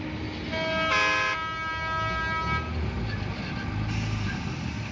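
A heavy mining machine's horn sounds once, starting just under a second in and lasting about two seconds, loudest near its start. Beneath it runs the steady low rumble of the diesel engines of the large hydraulic excavator and dump trucks working nearby.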